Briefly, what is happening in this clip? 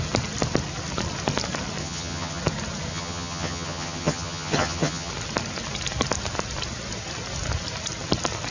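Steady rain falling on forest foliage: an even hiss dotted with many sharp ticks of single drops.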